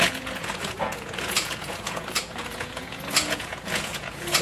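Thin plastic bag crinkling and rustling in irregular crackles and clicks as kimchi is pulled out of it with chopsticks.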